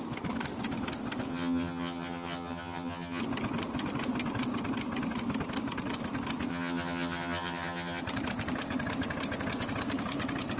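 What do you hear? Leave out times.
Miniature 7¼-inch-gauge steam locomotive running along the line, heard from the driving position: a steady rumble and fast clatter of the wheels on the rails.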